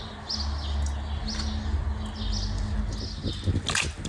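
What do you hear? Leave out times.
Small birds chirping over and over in the background. A few sharp clicks or knocks stand out.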